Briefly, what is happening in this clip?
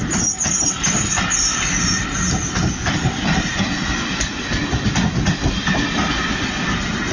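Steam-hauled train of coaches hauled by an S160 locomotive rolling past, wheels clattering over the rail joints with some hiss of steam.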